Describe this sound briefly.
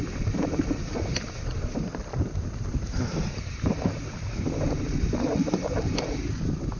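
Wind rumbling on an action-camera microphone as a mountain bike rides singletrack, with a constant clatter of short knocks and rattles from the bike going over the rough dirt trail.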